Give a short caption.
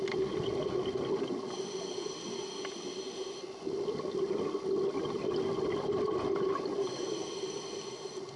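Scuba diver breathing through a regulator underwater.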